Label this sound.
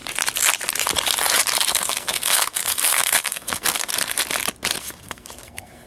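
foil wrapper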